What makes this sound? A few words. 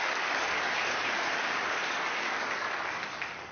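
audience applause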